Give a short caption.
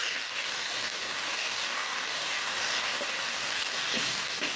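Sliced onions sizzling in hot mustard oil with whole spices in a large metal kadai.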